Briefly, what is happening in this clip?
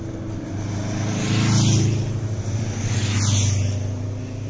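Kawasaki Zephyr motorcycles riding past one after another, about five pass-bys, each engine note rising as it nears and dropping as it goes by, over a steady drone from the bikes following behind.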